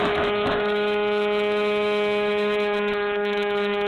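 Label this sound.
RC airplane motor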